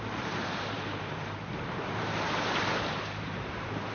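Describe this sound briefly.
Wind and water rushing past a sailing yacht under way, swelling and easing slowly, with wind buffeting the microphone and a steady low hum underneath.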